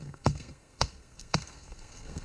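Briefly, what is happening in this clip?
Dry dead twigs being snapped off a standing tree by hand, with a series of about six sharp, irregularly spaced snaps.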